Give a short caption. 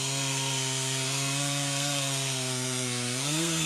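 Husqvarna chainsaw running at high revs while cutting into a boxelder trunk, the engine pitch dipping briefly under load several times.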